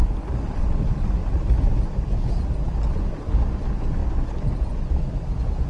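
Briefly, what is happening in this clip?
Steady low rumble of a vehicle driving along a rough dirt track in heavy rain, heard from inside the cab, with the hiss of rain on the vehicle mixed in.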